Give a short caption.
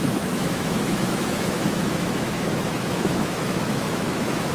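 Steady rushing of water along the side of a moving passenger ferry, mixed with wind on the microphone.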